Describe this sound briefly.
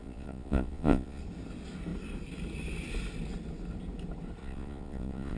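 Luge cart rolling down a concrete track: a steady rumble of the wheels on the concrete.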